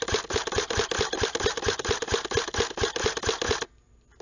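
Airsoft gun firing a fast, even string of shots, about five a second, which stops about four seconds in; a few faint clicks follow.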